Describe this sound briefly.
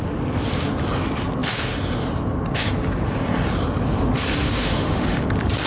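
Hands crumbling and raking dry, gritty sand-cement crust and sifting the loose grains, giving about five sharper hissing, gritty crunches over a steady low rumble.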